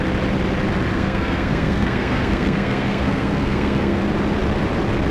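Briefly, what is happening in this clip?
Yamaha R1's inline-four engine pulling steadily at high speed in a high gear, its pitch climbing slowly as the bike gains speed, under heavy wind rush on the microphone.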